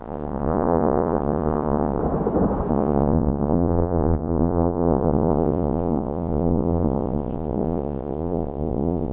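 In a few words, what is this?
thunder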